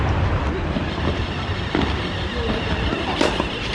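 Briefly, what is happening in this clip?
Tennis ball struck by rackets during a rally.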